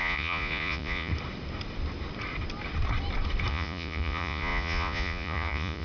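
A BMX bike rolling slowly over concrete and then gravel, heard from a helmet camera: tyre noise on the surface with scattered sharp clicks and knocks, and low rumbling swells on the microphone from about two and a half seconds in.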